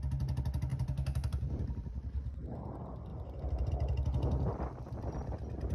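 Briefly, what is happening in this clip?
Royal Enfield Bullet 350 J-series single-cylinder engine running loud through an aftermarket short-bottle 'Mini Punjab' silencer while the bike is ridden, a rapid, even beat of exhaust pulses. The throttle eases off and opens again a few times.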